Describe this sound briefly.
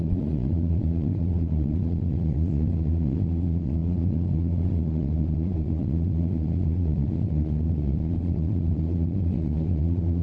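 Steady cabin noise of a Boeing 767-400ER airliner in flight: a constant low rumble of its GE CF6-80C2 jet engines and airflow heard inside the cabin.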